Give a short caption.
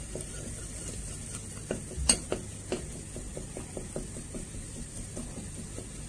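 A spoon stirring and scraping a butter-and-flour roux around a stainless steel pot, with a steady faint sizzle as the roux toasts toward light brown for béchamel sauce.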